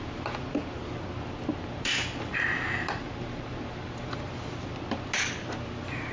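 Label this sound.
power drill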